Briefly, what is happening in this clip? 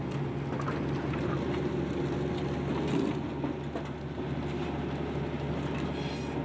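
Log band saw running steadily as logs are fed through and cut into firewood rounds, with a constant machine hum and several short, bright rasps as the blade bites the wood.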